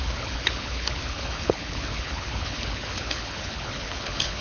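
Steady rain falling, with scattered faint drips and one short, sharp knock about one and a half seconds in.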